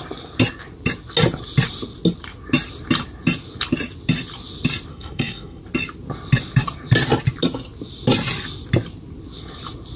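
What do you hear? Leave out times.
Metal fork clinking and scraping against a stainless steel bowl in many short, irregular clicks, with chewing between them.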